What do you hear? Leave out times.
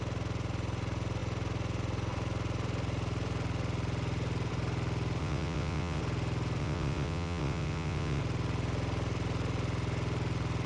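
Royal Enfield Bullet 350's single-cylinder engine idling steadily while its carburettor's mixture screw is turned to tune the idle.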